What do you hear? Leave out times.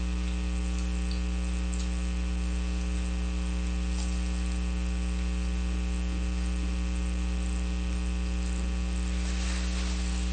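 Steady electrical mains hum running underneath throughout. A few brief sharp sounds rise above it.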